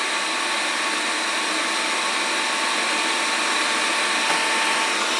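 ZooZee Z70 robot vacuum running its suction fan and brushes at the start of a cleaning run: a steady whirring hiss with a faint steady whine in it.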